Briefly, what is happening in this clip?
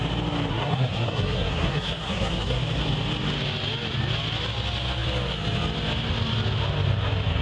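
Several dirt-track race cars running hard around the oval: continuous loud engine noise whose pitch wavers up and down as they go through the turns and down the straights.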